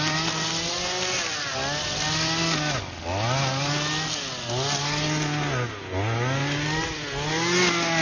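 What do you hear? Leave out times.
Petrol brush cutter running.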